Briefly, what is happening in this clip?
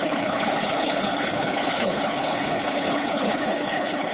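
Large fire-rescue truck's diesel engine running as it manoeuvres.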